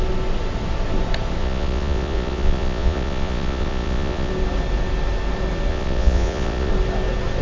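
Inside a New Flyer Invero diesel city bus under way: a steady engine and road rumble with faint steady whining tones. There is a single sharp click about a second in, and the rumble grows louder near the end.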